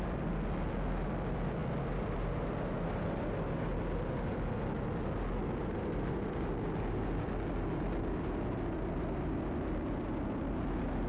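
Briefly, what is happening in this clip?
Falcon 9 first stage's nine Merlin 1D engines firing in ascent.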